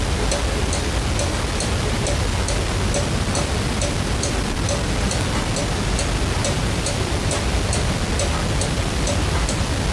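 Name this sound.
cuckoo clock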